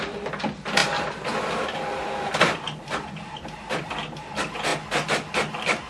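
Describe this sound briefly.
HP OfficeJet Pro 8135e inkjet printer running a test-page print job.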